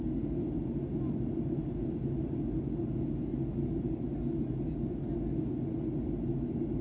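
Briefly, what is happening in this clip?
Steady low cabin rumble of a Boeing 737-800 in flight: its CFM56-7B jet engines and the airflow over the fuselage, heard from a window seat inside the cabin.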